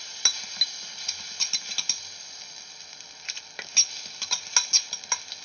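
Butter melting and sizzling in a hot cast iron skillet: a steady hiss with many sharp crackling pops, a few louder ones about four and five seconds in.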